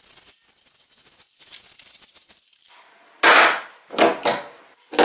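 Paintbrush faintly brushing paint across a metal door panel, then four loud knocks in the last two seconds, each dying away quickly.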